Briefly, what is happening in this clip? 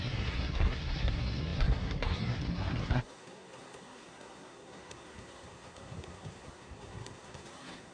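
Wind buffeting the camera microphone and the GT Snoracer sled's skis hissing and bumping over snow during a fast downhill run.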